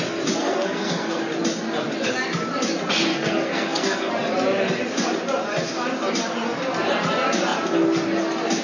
Indoor ambience of a cafe in north of Tehran